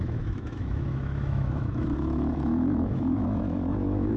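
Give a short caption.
KTM 350 SX-F single-cylinder four-stroke motocross engine being ridden hard, its pitch rising and falling over and over as the throttle is opened and shut.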